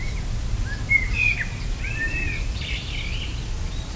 Birds call late afternoon under the former quarry.
11 June 2015, ~16:00